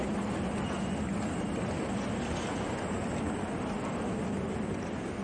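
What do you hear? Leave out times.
Electric unicycles rolling over wooden decking: a steady rumble of wheels on the planks mixed with wind on the microphone.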